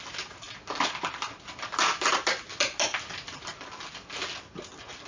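Foil toy wrappers being crinkled and torn open by hand, a run of irregular crackles, loudest about one and a half to two and a half seconds in.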